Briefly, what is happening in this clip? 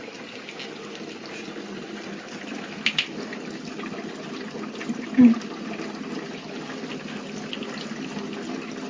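Chest-tube drainage units' water chambers bubbling steadily under suction.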